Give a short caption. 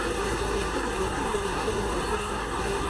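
Borewell drilling rig's engine running steadily under load, with water blown up out of the borehole gushing and splashing onto the ground.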